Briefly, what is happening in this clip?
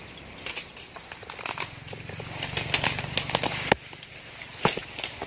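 Leaves and branches rustling, with scattered sharp snaps and knocks, while someone climbs a tree.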